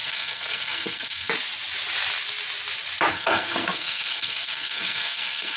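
Potato and radish sticks sizzling in hot mustard oil in a metal kadai while being stirred. About three seconds in come two sharp metal clacks, the spatula striking the pan.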